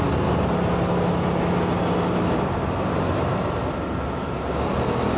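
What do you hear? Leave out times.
Richpeace automatic sewing machines running on a factory floor.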